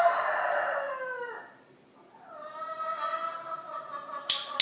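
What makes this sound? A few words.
rooster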